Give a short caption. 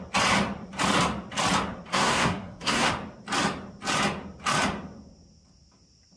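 Cordless impact driver driving screws through corrugated metal roofing sheet into timber, rattling in three spells.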